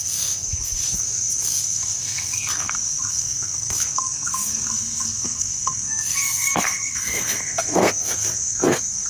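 Steady high-pitched insect drone, with a few brief knocks and rustles in the last three seconds.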